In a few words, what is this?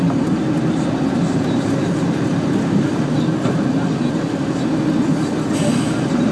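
diesel engine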